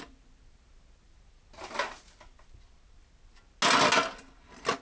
Sound effects > Objects / House appliances
empty soda cans dropped in a plastic bucked
Many empty soda cans dropped into a plastic bucket. Recorded with Zoom H2.
dropped, empty